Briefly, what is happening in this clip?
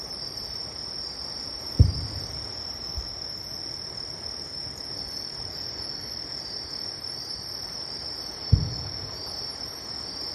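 Distant fireworks shells bursting as dull low booms, four in all.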